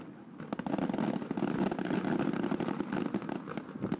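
Aerial firework shells bursting in quick succession: a dense run of bangs and crackling from about a second in, thinning out near the end.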